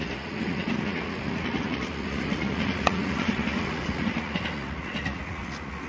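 A loud, steady low rumble that swells and then eases off, with one sharp tennis racket-on-ball hit about two and a half seconds in.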